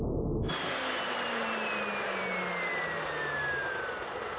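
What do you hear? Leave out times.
Evolution S380CPS cold-cut chop saw cutting through a metal tube.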